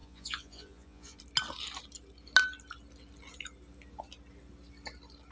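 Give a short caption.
A person chewing food close to the microphone, with scattered small mouth and utensil clicks.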